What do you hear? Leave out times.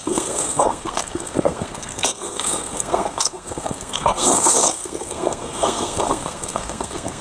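Close-miked eating of thick sauced noodles: several loud wet slurps as strands are sucked in, with chewing between them.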